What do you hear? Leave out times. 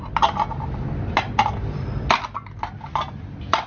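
Folding knife blade striking and piercing an aluminium drink can standing on brick paving: a series of sharp metallic clinks and knocks.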